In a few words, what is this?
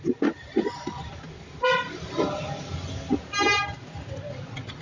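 battery plates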